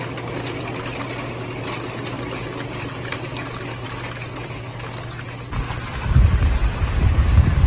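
Monsoon rain falling. At first it is a steady, fairly soft wash with a low hum and scattered faint drop ticks. About two-thirds of the way through it changes to louder rain with an uneven low rumble.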